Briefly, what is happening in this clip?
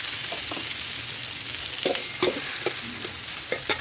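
Soaked rice tipped into a pot of boiling spiced chicken stock and stirred in with a plastic slotted spoon: a steady bubbling hiss with short knocks of the spoon against the pot.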